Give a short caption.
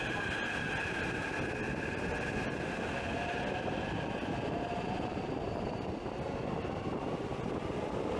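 Taipei Metro train pulling out of an underground station: its motor whine rises in pitch as it accelerates over a steady rumble of wheels on rail.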